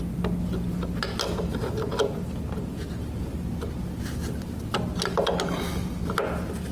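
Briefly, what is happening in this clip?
A wrench tightening a tube-fitting nut on stainless hydraulic tubing: scattered metal clicks and scrapes in short clusters, with pauses between turns, as the fitting is snugged down.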